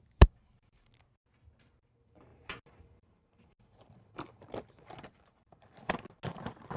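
A single sharp click about half a second in, then a run of irregular short clicks and rustles from handling in a small classroom, busiest near the end.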